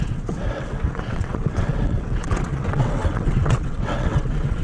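Mountain bike ridden fast over a dirt singletrack: a constant rumble of tyres on the trail, with short clicks and rattles from the bike over bumps and wind on the microphone.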